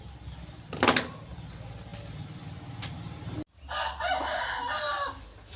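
Two sharp snips from hand cutters cutting off a wire or branch end on a bonsai, the second about a second later and louder. About three and a half seconds in, a rooster crows once in the background, a call of about a second and a half that falls at the end.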